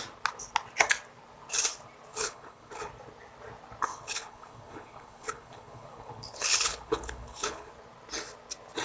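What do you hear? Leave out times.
A person chewing a crisp chocolate snack close to the microphone, with irregular soft crunches and mouth clicks.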